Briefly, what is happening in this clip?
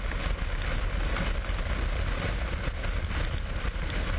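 Steady rush of wind over the microphone of a motorcycle-mounted camera at highway speed, mixed with the motorcycle's engine and tyre noise, with no let-up or change in pitch.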